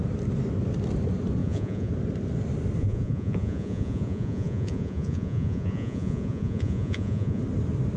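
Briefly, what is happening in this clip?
Steady low rumble of wind buffeting the microphone over the wash of sea surf on a rocky shore, with a few faint clicks.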